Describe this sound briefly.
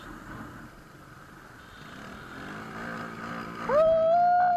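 Several motorcycles running together on a group ride, engines steady under the rider's own bike. Horn honks are the loudest sounds.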